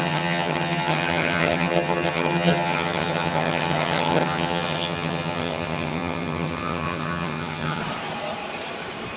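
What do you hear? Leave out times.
Steady jet aircraft engine noise on an airport apron: a constant roar with a high whine over it, and wind buffeting the microphone.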